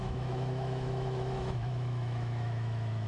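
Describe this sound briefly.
Suzuki GSX-R1000 K5's inline-four engine, heard onboard.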